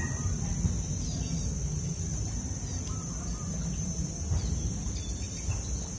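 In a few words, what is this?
rooster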